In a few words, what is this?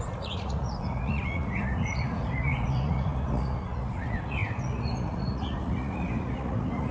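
bird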